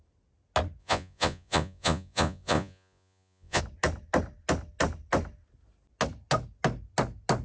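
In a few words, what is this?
hammer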